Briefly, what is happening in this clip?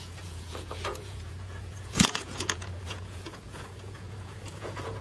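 Handling noise from a handheld camera being carried about.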